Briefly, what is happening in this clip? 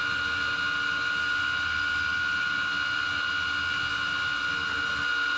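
G0704 benchtop milling machine converted to CNC, running a program.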